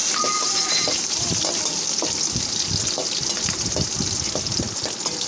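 Sliced onion, green chillies and mint sautéing in hot oil in a metal pan, with a steady sizzle, while a metal ladle stirs and scrapes against the pan in repeated short strokes.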